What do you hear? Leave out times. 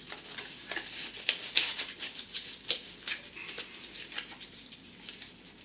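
Packaging being handled as a small device is pushed back into a tight-fitting box insert: an irregular run of crinkling rustle and small sharp clicks.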